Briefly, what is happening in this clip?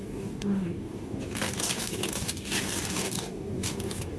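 Plastic packaging crinkling and rustling in short, irregular bursts as it is handled, over a steady low background hum.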